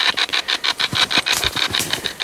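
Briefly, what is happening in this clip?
Hack shack spirit box, a hacked portable radio, sweeping the band.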